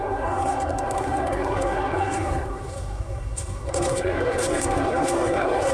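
Air horn of an approaching CSX ES44AH locomotive sounding two long blasts, a chord of several steady tones: the first cuts off about two and a half seconds in, and a second, louder blast starts about a second later.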